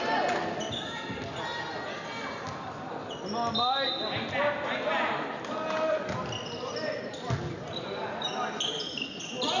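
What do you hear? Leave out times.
Volleyball being played in a gymnasium: the ball smacks off hands and the hardwood floor again and again, with players and spectators shouting, all echoing in the large hall.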